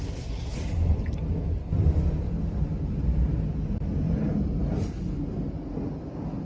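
Automatic car wash machine running over the car, heard from inside the cabin: a steady low rumble with water spraying and hissing against the glass.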